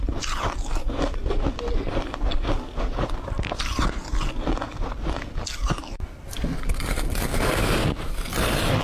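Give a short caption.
Close-miked biting and chewing of refrozen freezer frost ice: a dense run of crisp crunches, one bite after another.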